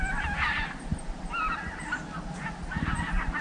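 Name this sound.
bird flock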